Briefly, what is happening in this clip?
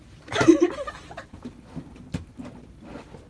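A person beating out an even rhythm with her hands.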